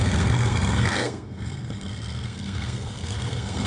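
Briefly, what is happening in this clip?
Alcohol-burning nostalgia drag race car engines idling with a steady, rough rumble.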